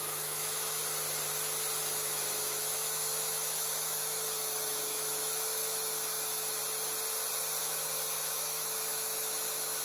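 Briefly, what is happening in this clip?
Corded jigsaw with its orbital action at maximum, running steadily as it cuts a curve through a wooden board.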